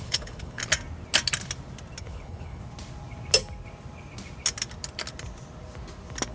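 A click-type torque wrench and its socket on a car's wheel lug nuts: several sharp metallic clicks and clinks spread over the seconds, the loudest about three and a half seconds in. The wrench's click is the sign that the set torque of 80 foot-pounds has been reached on a lug nut.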